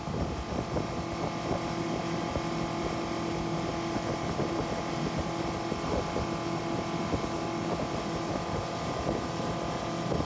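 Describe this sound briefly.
Yamaha 115 hp outboard motor running steadily at cruising speed under the load of a towed ride tube, over the rush of the boat's wake.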